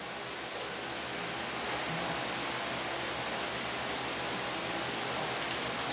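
A steady, even hiss of background noise with no speech.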